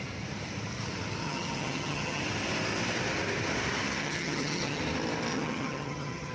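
Street traffic at a busy intersection: vehicle engines running and tyre noise, swelling as a vehicle passes close about three to four seconds in.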